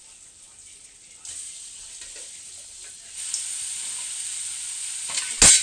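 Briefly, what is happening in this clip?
Frog meat frying in hot oil in a wok.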